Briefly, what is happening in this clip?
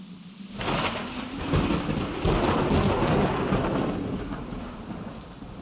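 Thunderstorm: steady rain with two long rolls of thunder.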